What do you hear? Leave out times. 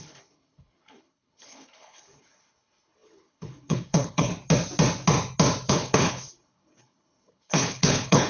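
Hammer striking wood in quick runs.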